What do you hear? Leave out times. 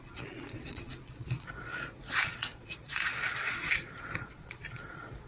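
Paper stickers and planner pages being handled.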